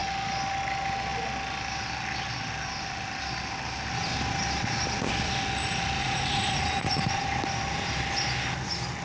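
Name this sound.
electrical hum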